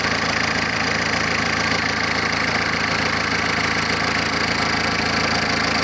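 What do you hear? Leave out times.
Renault Clio II 1.9 dTi four-cylinder diesel engine idling steadily.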